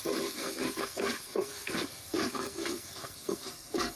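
Slotted metal spatula scraping and clinking against a wide metal pan in quick, uneven strokes, stirring onion-tomato masala and spice powders as they fry in oil.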